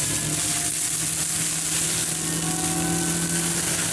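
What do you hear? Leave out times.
An FAE forestry mulcher on an excavator arm shredding dense bamboo grass and brush. The spinning rotor teeth make a steady crackling, hissing clatter as they tear through the stems, over a steady low drone from the machine.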